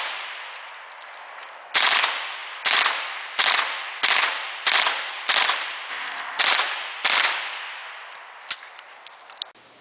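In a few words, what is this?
gunshot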